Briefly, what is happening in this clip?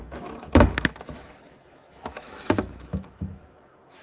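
Wooden knocks and thuds from the cabinet of an upright piano being opened to expose its hammers and strings.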